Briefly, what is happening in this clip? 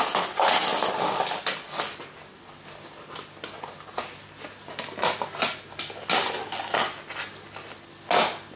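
Kittens pawing at a plastic circular track-ball cat toy: irregular plastic clacks and rattling.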